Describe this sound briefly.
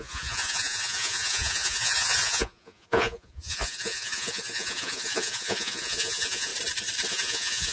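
A toothbrush scrubbing small plastic toy truck parts in soapy water, close up, as a steady bristly hiss.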